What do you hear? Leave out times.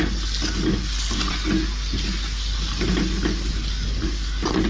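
Shredded cabbage sautéing in oil and masala in an aluminium kadai, sizzling steadily, while a perforated metal ladle stirs it, clicking and scraping against the pan at irregular moments. The cabbage is being cooked down until soft.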